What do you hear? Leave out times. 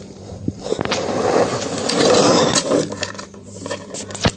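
Handling noise at a budgie nest box.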